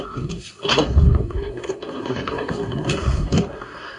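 Hard plastic Lego parts clicking and rubbing under the fingers as a toy truck's hook arm is fitted to a transparent plastic ball: a sharp click at the start and another about a second in, then quieter handling and rustling.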